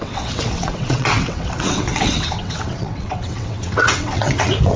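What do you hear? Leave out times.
American bully dogs eating chunks of cooked meat from steel bowls: irregular wet chewing, lip-smacking and licking, with short clicks.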